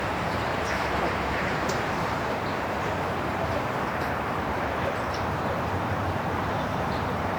Soundscapes > Other
Bell chimes of St. John’s Church (Jaani Kirik) in Tallinn, Estonia. Recorded at 11:00 on January 20, 2026. Recorded using a Sound Devices MixPre-6 II and a Schoeps MiniCMIT GR microphone. N.Asst was set to -7 dB. The recording was made outdoors in front of St. John’s Church at Vabaduse Square, Tallinn. Air temperature at the time of recording was -7°C. ### 🇪🇪 Eesti keeles Tallinna Jaani kiriku kellamäng kell 11:00 20.jaanuaril 2026.a. Sound Devices MixPre-6 II; Schoeps MiniCMIT GR N.Asst oli -7 dB Temperatuur väljas -7 kraadi C Tallinnas, Jaani kiriku ees Vabaduse väljakul.
bells, chimes, ambien, bell